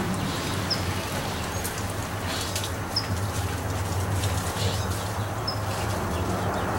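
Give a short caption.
Garden hose spraying water onto plants.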